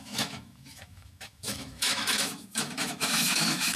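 Metal stove pipe sections scraping and rubbing as they are slid out of a portable camping wood stove: a run of rasping scrapes from about two seconds in, loudest near the end.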